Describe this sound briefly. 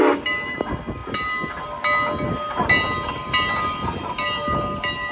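Strasburg Railroad No. 89's chime steam whistle blows the grade-crossing signal, long, long, short, long, with several notes sounding together. After the last blast the locomotive and its coaches roll past close by, with steady rolling noise and regular clicking from the wheels.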